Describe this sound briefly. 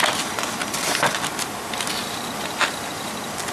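Paper booklet pages handled and turned: scattered soft rustles and clicks.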